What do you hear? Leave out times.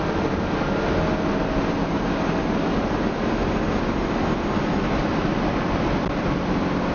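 Inside the cabin of a 2011 Gillig Advantage low-floor transit bus on the move: steady engine, drivetrain and road noise, with faint whines that rise slowly in pitch and drop back several times.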